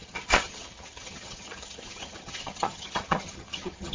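Footsteps of rubber boots through straw bedding on a barn floor, with scattered light knocks and rustles as a plastic bucket is set down; one knock about half a second in is louder than the rest.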